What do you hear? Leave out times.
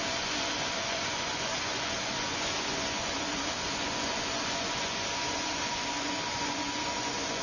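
Cutting torch on a Kaltenbach WBZ 1500 plate drilling and profiling machine cutting steel plate: a loud, steady hiss with a constant machine hum and whine beneath it.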